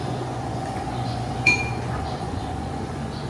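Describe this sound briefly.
Ceramic plates and bowls clinking against each other and against chopsticks as they are handled and set down. A few separate sharp clinks, one with a brief ring.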